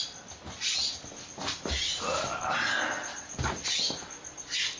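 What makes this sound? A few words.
blue jay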